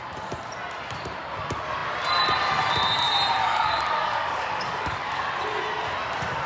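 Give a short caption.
Busy hall of many volleyball courts: balls bouncing and thudding on the floors under the chatter and calls of players and spectators.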